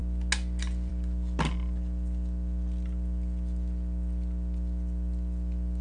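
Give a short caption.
Steady low electrical hum.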